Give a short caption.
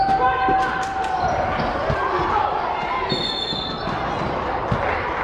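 A basketball dribbled on a hardwood gym floor during a youth game, with a few sharp high sneaker squeaks and players and spectators shouting, all echoing in a large gym.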